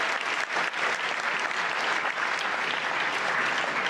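Audience of a full house applauding steadily, a dense patter of many hands clapping.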